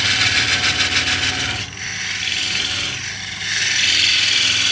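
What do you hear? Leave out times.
A parting tool cutting into a large oak blank spinning on a wood lathe, parting off the lid: a steady, loud scraping hiss over the lathe's low hum.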